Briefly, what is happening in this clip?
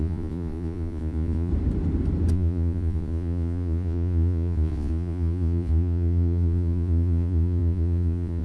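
Steady road and engine noise heard inside a Daihatsu car's cabin while driving at about 50 to 75 km/h: a low, even rumble.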